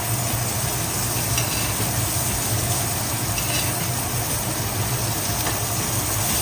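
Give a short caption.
Filet mignon frying in hot fat in a stainless steel pan, a steady sizzle, while a metal spoon bastes it and clinks against the pan now and then.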